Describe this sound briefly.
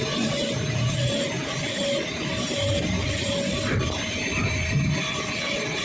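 High-speed dental handpiece with a tapered round-end diamond bur grinding into a typodont molar.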